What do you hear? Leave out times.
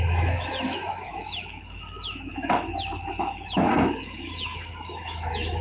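Long-reach Sumitomo Link-Belt excavator's diesel engine running with a low hum that swells and eases as it digs, with birds chirping throughout. A few sharp knocks stand out.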